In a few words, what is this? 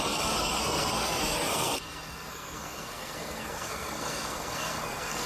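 hair dryer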